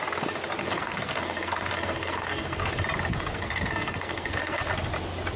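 Narrowboat diesel engine running steadily, with a low hum under a hiss of noise and a few faint clicks.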